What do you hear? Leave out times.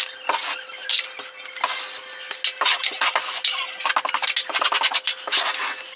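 Drywall taping knife scraping and clicking against a mud pan and across the wall as joint compound is loaded and spread, sped up so the strokes come as a rapid run of clicks and scrapes. A faint steady hum runs underneath.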